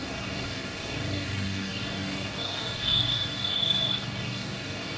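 Tormach Slant-Pro CNC lathe running with its spindle turning, a steady mechanical hum, as the carbide tool is jogged into a hardened steel dowel pin. A thin high whine comes in for about a second and a half around the middle. The cut takes off little metal because the pin is being pushed back into a collet that is not tight enough.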